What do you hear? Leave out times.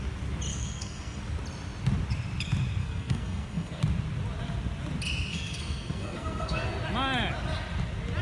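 A basketball being dribbled and bouncing on a wooden gym floor, with repeated thuds from the ball and players' feet throughout. Short high sneaker squeaks come often, and there are a couple of sharp knocks.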